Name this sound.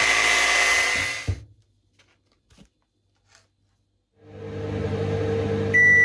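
jigsaw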